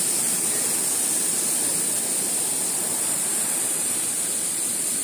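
Sea surf breaking and washing over a rocky shore: a steady rush of waves, with a constant high hiss over it.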